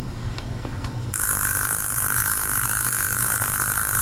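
SciAps Z-200 handheld laser analyzer firing a carbon test shot on a stainless steel sample: a steady, high-pitched hiss with a whine in it, starting about a second in and lasting about three seconds. It is one of several roughly three-second shots that are averaged into a single reading.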